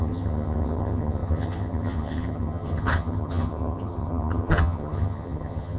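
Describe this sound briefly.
Steady low hum with light clinking and two sharp clicks.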